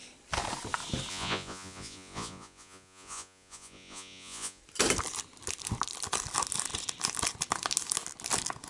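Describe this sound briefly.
Plastic shrink wrap crinkling and tearing as it is cut and peeled off a DVD case, with scattered sharp clicks from the plastic case being handled.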